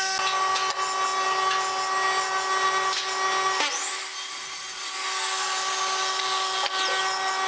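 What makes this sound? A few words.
power saw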